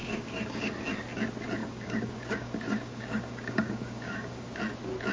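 Fly-tying thread being wrapped onto a small hook shank from a bobbin, each turn a faint soft rasp, about two or three a second in an even rhythm. A low steady hum runs underneath.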